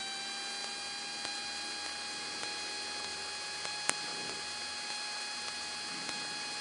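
Steady electrical hum and hiss on a light aircraft's radio and intercom audio feed between transmissions: a whine of several fixed tones over a light static hiss, with one sharp click about four seconds in.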